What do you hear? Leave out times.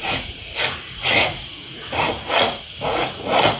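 Hand-cranked meat grinder turning, its auger forcing soft cake through the cutting plate.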